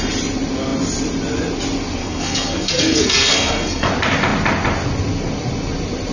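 Metal clinks and scrapes from a baker's long metal oven peel working at a bread oven mouth, mostly about two to four and a half seconds in, over a steady low machine hum.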